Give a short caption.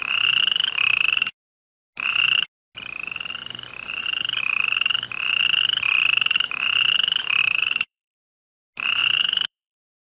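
Frogs calling.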